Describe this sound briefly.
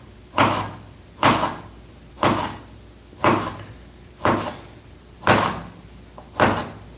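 Kitchen knife slicing hot dogs on a plastic cutting board.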